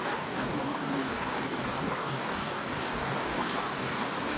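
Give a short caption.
Creek water rushing steadily, an even wash of flowing water.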